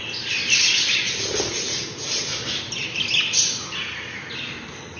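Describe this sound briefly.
Young budgerigars chattering: a continuous stream of short chirps and squawks.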